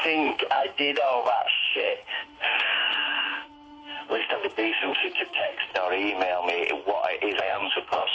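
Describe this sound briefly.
Speech heard through a telephone- or radio-like channel, thin and narrow-sounding, running almost without a break.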